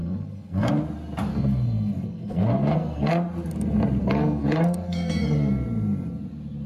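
2003 Infiniti G35's VQ35DE V6 with muffler and resonator deleted, catalytic converters kept, being revved in the bay: it idles, then takes about seven quick throttle blips that each rise and drop back, before settling to a rumbling idle.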